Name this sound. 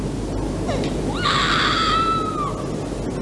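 cry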